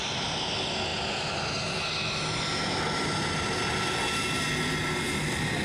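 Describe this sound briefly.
Boeing 777 airliners coming in low to land: the rushing roar of their GE90 turbofans, with whining tones that glide in pitch as each aircraft passes. Three landings are spliced together.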